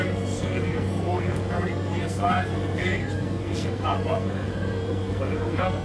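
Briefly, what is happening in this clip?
Steady low hum of a parked city bus's running machinery, heard from inside the cabin.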